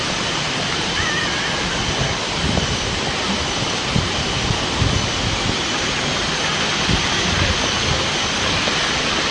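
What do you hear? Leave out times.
Steady rushing outdoor noise, even and unbroken, with a few soft low thumps.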